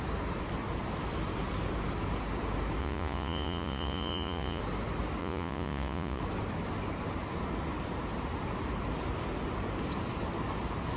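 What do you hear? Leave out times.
City street traffic: a steady rumble of passing road vehicles.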